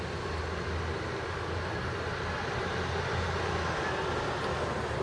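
Steady street noise: a low engine rumble under an even broad hiss, with no single event standing out.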